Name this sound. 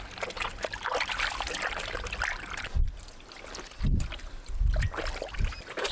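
water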